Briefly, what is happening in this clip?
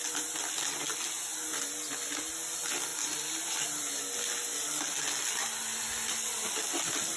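Upright vacuum cleaner running on carpet, its motor hum wavering in pitch as it is pushed back and forth.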